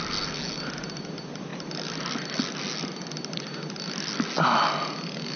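Spinning fishing reel clicking rapidly as a hooked fish is played, its ratchet ticking fast and fairly steadily. A brief louder noise comes about four and a half seconds in.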